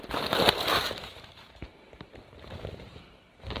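Rustling and crackling of a quilted handbag being handled and turned over, loudest in the first second, followed by a few faint clicks.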